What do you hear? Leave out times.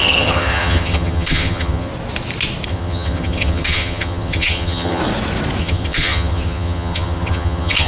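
Soft fabric rustling.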